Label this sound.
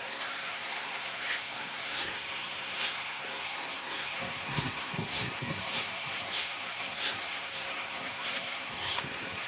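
clay cutting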